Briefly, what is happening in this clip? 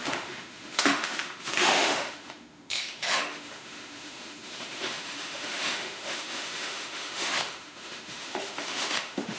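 Bubble wrap and plastic packaging crinkling and rustling in irregular bursts of crackles as a taped parcel is cut open and unwrapped by hand.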